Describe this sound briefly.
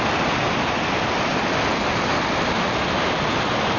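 Steady, loud rushing of a large two-tiered waterfall, about 50 m high, crashing down onto the rocks below.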